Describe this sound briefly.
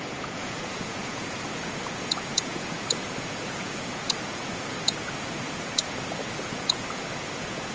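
Computer mouse clicking.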